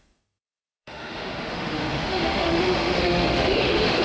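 The last of a heavy-metal track fades out into about a second of silence. Then a recorded train sound fades in and builds: a rumbling rush with a faint wavering tone over it.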